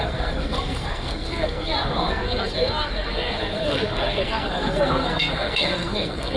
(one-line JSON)
{"title": "Yumin St., North Dist., Tainan City - In the Market", "date": "2017-02-18 10:45:00", "description": "Outdoor market, Traffic sound, Sellers selling sound", "latitude": "23.00", "longitude": "120.20", "altitude": "14", "timezone": "Asia/Taipei"}